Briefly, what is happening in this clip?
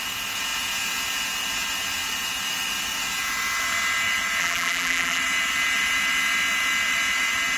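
A Worx Sonicrafter oscillating multitool running under a vibration measurement, a steady high buzz whose pitch and loudness change several times.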